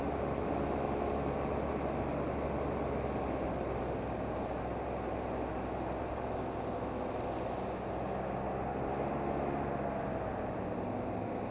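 A steady motor hum with several held tones, running evenly at constant speed.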